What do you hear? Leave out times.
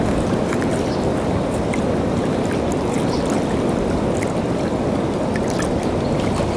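River water flowing, a steady rushing with scattered small trickles and splashes.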